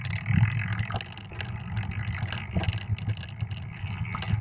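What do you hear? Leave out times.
Fat bike riding on a packed snow trail, heard from a camera mounted on the bike: a steady low rolling rumble from the fat tyres on snow, with many small knocks and rattles over bumps.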